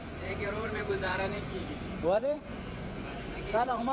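Voices speaking, over a steady low hum.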